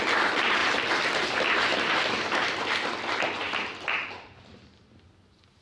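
Audience applauding, many hands clapping, fading away about three and a half to four and a half seconds in.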